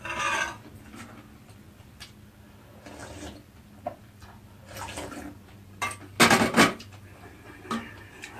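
Slurping bean-sprout soup from a stainless-steel bowl: a few separate slurps, the loudest about two-thirds of the way through, with light clinks of metal dishes.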